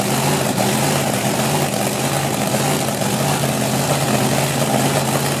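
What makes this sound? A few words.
dragster engine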